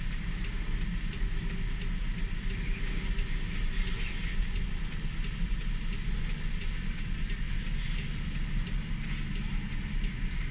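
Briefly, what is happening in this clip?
Heavy truck engine idling steadily, a low, even rumble.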